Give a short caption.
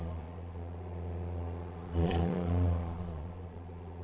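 Ram 1500's 5.7-litre Hemi V8 with eTorque on its stock exhaust, heard at the tailpipes.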